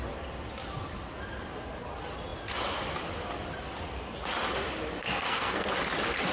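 Badminton rally: sharp racket strikes on the shuttlecock every second or two, the loudest about four seconds in, over a murmur of voices in a large hall. Crowd noise rises over the last second or two.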